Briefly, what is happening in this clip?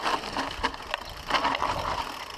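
Mountain bike rolling fast down a dirt and rock singletrack. The tyres crunch over dirt and stones, and the frame rattles in a dense run of clicks, with a few heavier low rumbles along the way.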